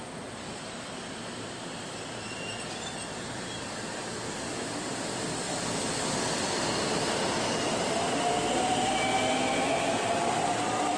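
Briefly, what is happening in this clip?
JR Central 313-series and 211-series electric train sets rolling slowly into the platform, with a steady motor hum and a few short wheel or brake squeals.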